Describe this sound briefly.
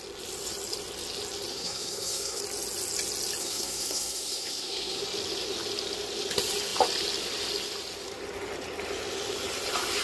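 Yogurt-marinated chicken breast pieces sizzling in butter in an enamelled cast-iron pot as the marinade's water cooks off. A wooden spoon stirs and now and then knocks against the pot.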